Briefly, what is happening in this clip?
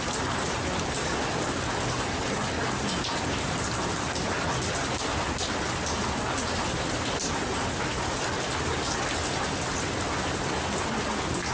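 Steady rain: an even hiss with many sharp drop ticks scattered through it.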